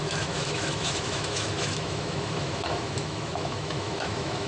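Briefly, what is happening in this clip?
Dishes and utensils clinking and knocking now and then over a steady machinery hum.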